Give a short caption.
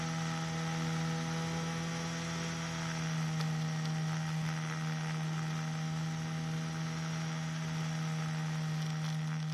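Small single-cylinder engine of a powered hang glider running steadily at high power with its propeller during takeoff and climb.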